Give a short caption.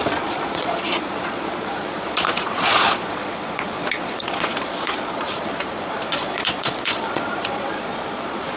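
A cat pawing and clawing at interlocking floor mats and a wooden floor while chasing a feather wand toy: scattered clicks, taps and scratches.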